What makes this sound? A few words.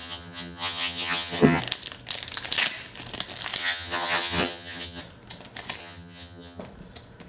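booster pack wrapper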